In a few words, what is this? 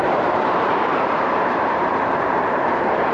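traffic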